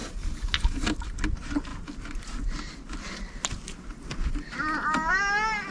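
An animal bleating once near the end, a quavering call about a second long, after a run of scattered light knocks and clicks.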